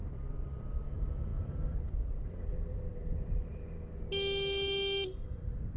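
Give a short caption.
Motorcycle engine running through traffic with wind rumble on the microphone.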